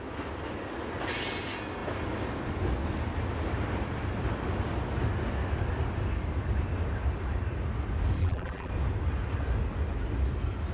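Freight train cars, tank cars and centerbeam flatcars loaded with lumber, rolling past close by: a loud, steady rumble of steel wheels on rail, with a brief high-pitched squeal about one and a half seconds in.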